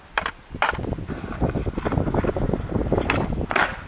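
Skateboard wheels rolling over concrete, with a few sharp clacks of the board early and a loud clack near the end.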